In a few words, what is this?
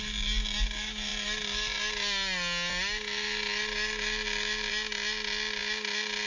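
motorcycle engine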